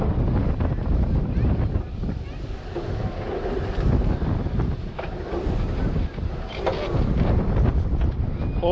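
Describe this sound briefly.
Mammut wooden roller coaster train climbing its lift hill: a steady rattling and clanking from the lift.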